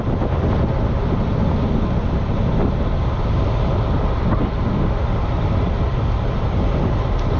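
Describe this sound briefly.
Steady rush of wind on the microphone with tyre and road noise from a road bicycle riding along at speed.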